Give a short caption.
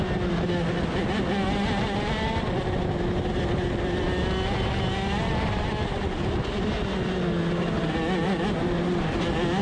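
Shifter kart's two-stroke engine at racing speed, heard from onboard.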